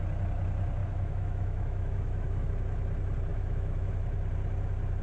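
Semi-truck's diesel engine idling steadily, a constant low hum heard inside the cab.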